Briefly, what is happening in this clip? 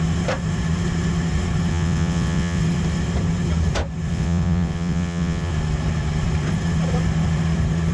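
Woodland Mills HM126 portable sawmill's gasoline engine running steadily.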